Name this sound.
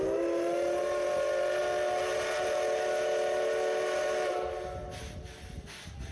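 steam whistle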